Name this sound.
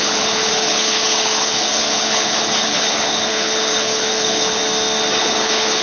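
pressure washer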